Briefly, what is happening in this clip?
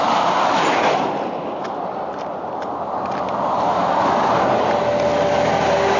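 Highway traffic passing close by: two vehicles go past one after the other, each a rush of tyre and engine noise that swells and fades.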